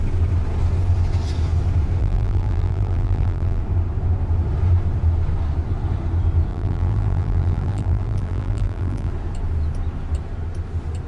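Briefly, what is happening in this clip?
Steady low road and tyre rumble inside the cabin of a Jaguar I-PACE electric car driving on city streets, with no engine note.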